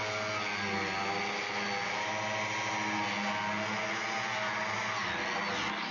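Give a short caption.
Large DeWalt angle grinder with a cutting wheel cutting through the thick steel of a propane tank, its motor running steadily under load with the pitch wavering slightly as it bites.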